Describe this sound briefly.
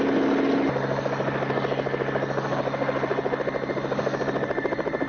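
Light two-bladed helicopter hovering low, its engine and rotor running with a rapid, even rotor beat.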